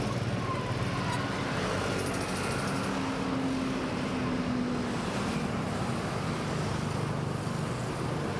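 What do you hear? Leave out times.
Steady roadside traffic from a busy highway: cars and motorbikes passing close by, a continuous hum of engines and tyres.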